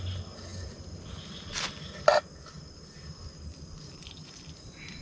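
Night insect chorus of crickets: a steady, high-pitched trilling. About one and a half seconds in there are two short knocks, the second one louder.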